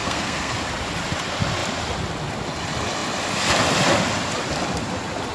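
Beach surf and wind: a steady rush of waves washing on the shore with wind on the microphone, swelling a little about two-thirds of the way through.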